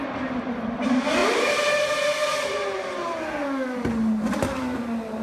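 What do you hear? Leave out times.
Red Bull Formula One car's engine revving hard.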